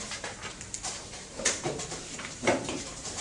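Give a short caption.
Wooden chess pieces being moved and set down on the board, with a chess clock pressed.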